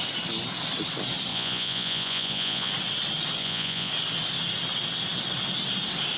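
Steady high-pitched drone of insects, with a few faint clicks.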